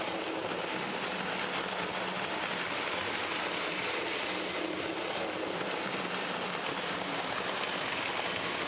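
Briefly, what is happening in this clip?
Lionel 2245 Texas Special O-gauge electric model train running on three-rail tubular track: a steady motor and gear hum with the wheels rattling over the rails.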